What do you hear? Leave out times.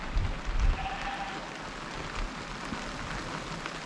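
Steady rain falling: an even hiss with scattered tiny drop ticks.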